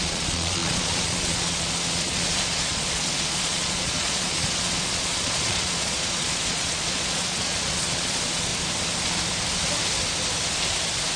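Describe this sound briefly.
Fountain water curtain falling from an overhead canopy onto wet paving.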